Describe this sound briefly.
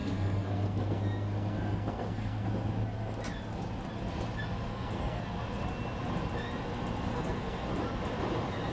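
JR Kyushu 815 series electric train running along the track, heard from the driver's cab: steady rumble of the running gear with a motor whine and scattered clicks as the wheels pass over rail joints.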